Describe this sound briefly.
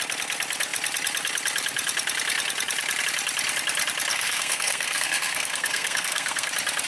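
Single-cylinder diesel engine of a two-wheel hand tractor running steadily with a rapid, even beat while it pulls a plough through wet paddy mud.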